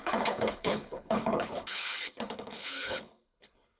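Clicking and rattling of a metal TV-mount hanger bracket and its hardware being handled. Then a cordless drill-driver runs in two short bursts, about two and three seconds in, driving the bracket screws into the back of the TV. Near the end it starts running again steadily.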